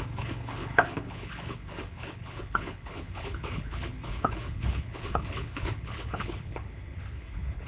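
Cleaver slicing through winter melon and knocking down onto a round wooden chopping block: a series of irregular sharp knocks, about one or two a second, with softer scraping of the blade between them, over a steady low rumble.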